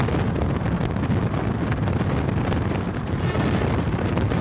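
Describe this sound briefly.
Wind buffeting the microphone in a loud, steady low rumble, over the running noise of a moving vehicle.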